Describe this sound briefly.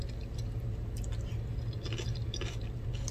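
A person chewing and eating mouthfuls of spaghetti and cucumber, onion and tomato salad close to the microphone.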